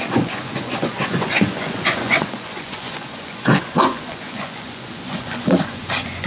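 Corgi puppy giving a few short barks: two close together about four seconds in, the second the loudest, and another near six seconds, with quiet between them.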